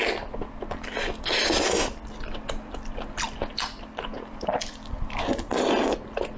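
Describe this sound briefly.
Close-miked eating: bites and chewing of sesame-coated glazed doughnuts, a run of short, irregular mouth noises.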